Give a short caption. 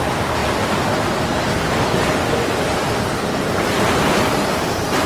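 Choppy, wind-driven lake waves washing and breaking against a stone shoreline, a steady rushing noise with wind.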